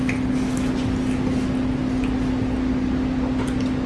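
Someone eating: a few small, sharp clicks and mouth sounds scattered through, over a steady low hum.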